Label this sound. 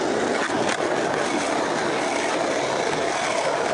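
skateboard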